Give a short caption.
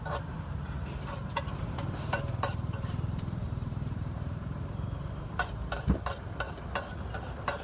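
Metal ladle-spatula repeatedly clanking and scraping against a wok during stir-frying, with a steady rumble of street traffic underneath.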